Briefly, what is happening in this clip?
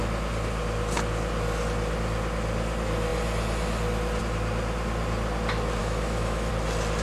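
Wheel loader's diesel engine running steadily as the machine drives, with a steady whine over the engine note.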